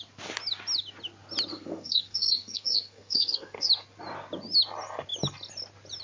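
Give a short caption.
A brood of newly hatched chicks peeping: rapid runs of short, high, falling peeps.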